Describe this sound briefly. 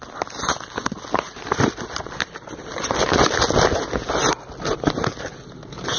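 A Priority Mail package being handled and torn open: irregular crinkling, rustling and tearing of the mailer, coming in uneven spells with brief pauses.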